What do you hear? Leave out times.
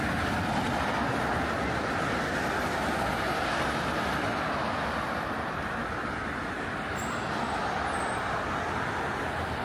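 Road traffic of a city street: a steady rush of cars passing, swelling a little as vehicles go by.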